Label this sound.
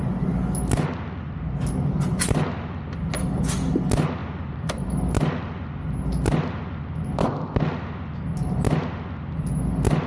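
submachine gun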